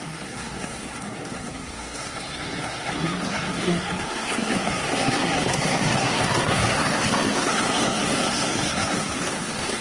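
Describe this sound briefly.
Toy electric trains running laps on metal sectional track: a steady rumble and clatter of metal wheels on the rails with the whir of the locomotive motors, swelling louder several times as the trains come round near the microphone and fading as they go to the far side of the loop.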